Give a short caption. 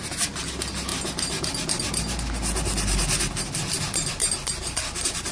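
Coloured pencil shading on paper.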